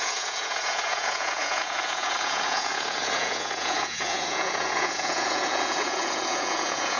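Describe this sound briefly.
Helium gas rushing from a cylinder valve into a weather balloon as it inflates: a loud, steady hiss.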